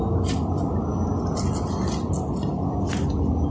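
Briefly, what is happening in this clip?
Flaky baked puff pastry crackling in a few short, sharp crisp bursts as fingers squeeze and lift it, over a steady low rumble.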